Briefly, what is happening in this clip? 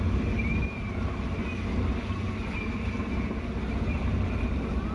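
225-horsepower Johnson outboard running steadily with the boat under way at speed, water rushing past the hull and wake churning behind.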